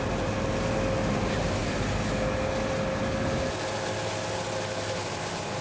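Tractor-mounted flail hedge cutter running, its head cutting through a hedge: a steady whine over an even rushing noise and the tractor's engine.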